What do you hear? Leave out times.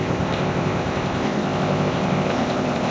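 Ford TW25's turbocharged six-cylinder diesel pulling hard under load with a flatlift subsoiler, heard from inside the cab.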